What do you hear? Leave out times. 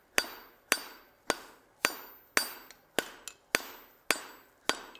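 Hand hammer striking red-hot steel stock on the horn of a Happybuy 66 lb cast steel anvil, drawing the bar out.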